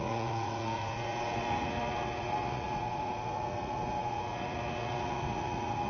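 49cc two-stroke mini cross (pit bike) engine running at high, steady revs while riding. The pitch settles just after a rise in revs and then holds nearly constant.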